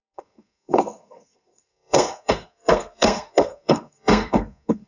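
A hand knocking a plastic A-pillar trim panel to seat it into its clips. There is one knock about a second in, then about nine quick, sharp knocks over about three seconds.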